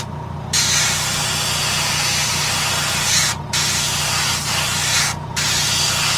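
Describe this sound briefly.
Airbrush spraying paint onto crankbait lures: a steady hiss of air and paint in long passes, cut off briefly again and again as the trigger is let go.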